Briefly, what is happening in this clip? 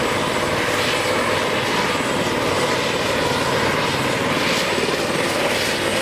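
A light helicopter's turbine and rotor running loud and steady at takeoff power as it lifts off, with a high steady whine over the rotor noise.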